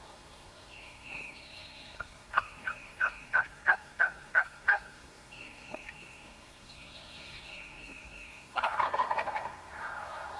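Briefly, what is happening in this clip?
Wild turkey gobbling at dawn.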